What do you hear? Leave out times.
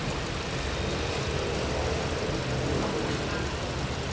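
Hyundai Tucson 1.6 turbo four-cylinder petrol engine idling steadily, heard up close in the open engine bay; the idle is smooth and whisper-quiet.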